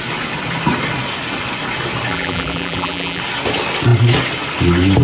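Steady hiss of frying in hot cooking oil on the stove, with a few brief low hums near the end.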